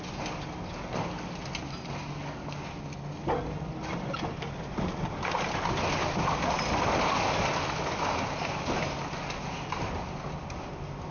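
A demolition excavator's hydraulic concrete crusher breaking a concrete floor slab: crunching, cracking and rubble falling over the steady drone of the diesel engine. The crunching and falling debris are loudest about halfway through.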